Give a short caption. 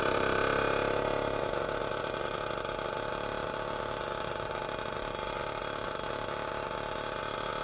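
70cc motorized bicycle engine running under way as the bike is ridden.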